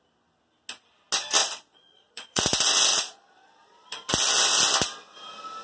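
Welding arc crackling in four short bursts, each under a second and led by a quick crack, as a car's replacement quarter panel is welded onto the body in short runs.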